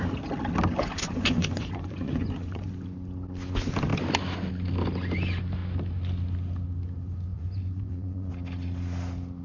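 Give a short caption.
A steady low hum with clicks and knocks of rod, reel and tackle being handled in a fishing kayak.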